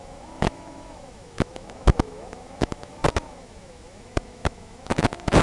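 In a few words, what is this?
radio static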